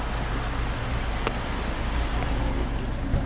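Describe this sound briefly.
Steady street ambience: a low rumble and hiss of road traffic, with a few faint clicks.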